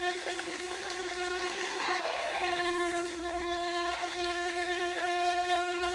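Feilun FT011 RC speedboat's brushless motor running at speed, a steady high-pitched whine.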